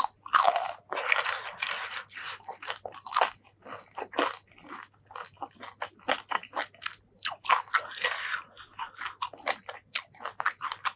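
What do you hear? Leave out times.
Close-miked eating: sharp crunching bites into crisp raw vegetable sticks and bits of fried fish, with chewing in between, dozens of crunches over the stretch.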